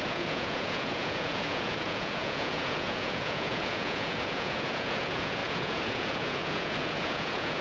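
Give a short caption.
Kizilkobinka mountain stream rushing over rocks and small cascades: a steady, even rush of water.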